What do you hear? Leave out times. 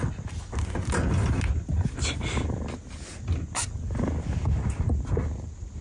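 Kittens moving about.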